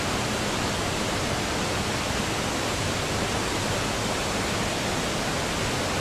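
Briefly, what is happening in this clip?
Mountain river water rushing through a rocky gorge: a steady, unbroken rushing noise.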